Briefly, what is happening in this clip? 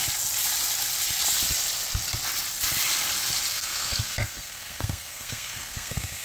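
Thick mahi-mahi fillets frying in oil in a non-stick pan: a steady sizzle, with a few knocks of a utensil against the pan as the fillets are turned over.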